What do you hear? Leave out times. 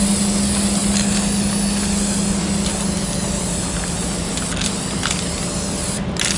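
Aerosol spray paint can hissing in spurts as paint is sprayed onto a steel freight car.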